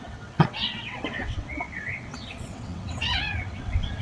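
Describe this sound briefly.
A kitten squeaking and mewing in short, faint, high-pitched cries while its mother cat wrestles it down and pins it, with a couple of light knocks early on.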